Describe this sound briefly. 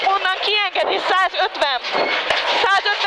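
A man speaking rapidly and almost without pause, reading rally pace notes in Hungarian over the crew's helmet intercom, with the rally car's engine and road noise underneath.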